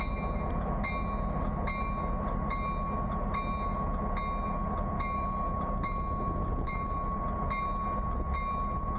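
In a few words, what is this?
diesel locomotive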